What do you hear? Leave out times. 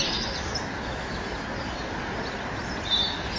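Small birds chirping and twittering in irregular clusters throughout.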